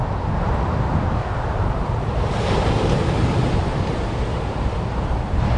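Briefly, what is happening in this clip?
Wind buffeting the microphone over the wash of small waves breaking on a sandy beach.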